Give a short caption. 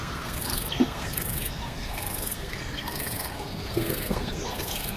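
Bush ambience.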